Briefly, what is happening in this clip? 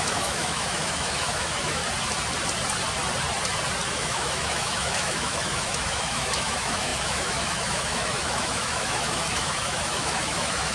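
Steady rushing noise of water, like rain falling on foliage.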